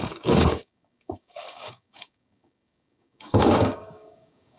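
A short rustle of cardboard and plastic near the start. About three and a half seconds in comes a loud thump with a brief ring as the 10-inch double-magnet subwoofer, still in its plastic bag, is set down on a wooden table.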